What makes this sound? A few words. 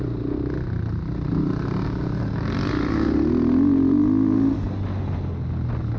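ATV engine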